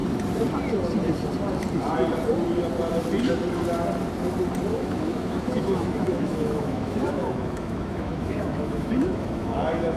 Rue Auguste Blanqui, Saint-Denis, France - Place de la Halle C&A
This recording is one of a series of recording mapping the changing soundscape of Saint-Denis (Recorded with the internal microphones of a Tascam DR-40).